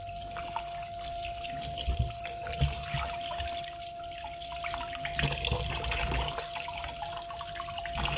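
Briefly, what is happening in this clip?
Tap water running and splashing into a stainless steel sink as saba bananas are rubbed clean under the stream by hand, with small knocks and drips.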